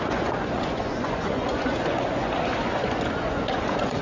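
Wooden chess pieces set down on the board and the chess clock's buttons pressed during fast blitz play: a few sharp clicks, one just after the start and one near the end, over steady room noise.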